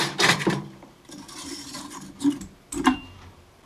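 Thin stainless-steel ring and parts of a small slip-roll machine being handled after the side plate is unbolted: a few clinks and knocks, a scraping stretch, then two more knocks, the second with a short metallic ring about three seconds in.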